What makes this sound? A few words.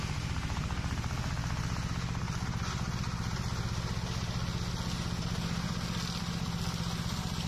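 mower engine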